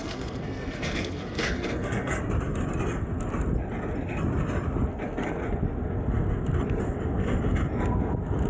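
Road bike riding on asphalt: wind rushing over the camera microphone and tyre rumble, with scattered short clicks and knocks.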